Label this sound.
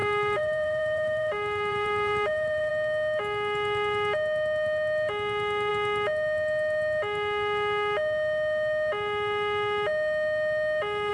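level crossing alarm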